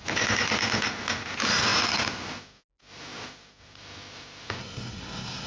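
Rapid mechanical clicking, then a short dense rattle, as a wrench spins the clutch hub nut off a Yamaha YZ250 two-stroke's clutch while the basket is held by locking pliers. After that comes faint handling of the metal clutch parts, with a light clink.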